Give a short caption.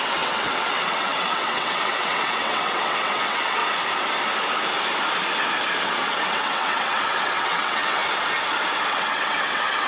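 Container freight train approaching and running past close by, its wagons rumbling over the rails with steady high squealing from the wheels.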